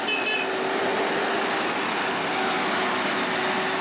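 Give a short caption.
Loaded cargo truck's diesel engine pulling hard up a steep grade close by.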